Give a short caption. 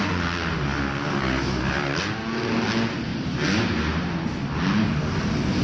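Several dirt bike engines racing on a dirt track inside an arena hall, revving up and easing off again and again, their pitch rising and falling as the riders throttle through the jumps and turns.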